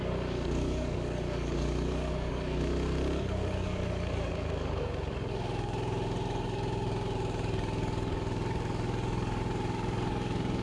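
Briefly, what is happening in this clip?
Coleman CT200U minibike's small single-cylinder four-stroke engine running fast with its throttle stuck open, with no throttle input.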